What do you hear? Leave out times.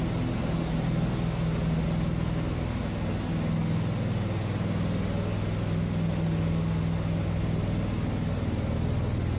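A steady low machine hum and rumble, with a few low tones that shift slightly in pitch now and then.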